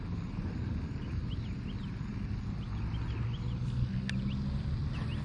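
Steady low rumble with a faint hum, outdoors on open water, with faint short chirps in small groups and a single sharp click about four seconds in.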